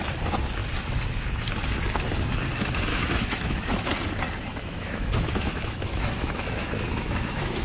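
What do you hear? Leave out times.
Mountain bike riding down a leaf-covered dirt trail: wind rushing over the microphone and tyres rolling over leaves and dirt, with frequent small clicks and rattles from the bike.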